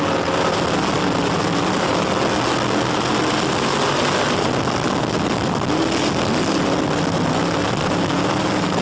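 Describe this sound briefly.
Crate Sportsman dirt-track race car's V8 at racing speed, heard from inside the cockpit.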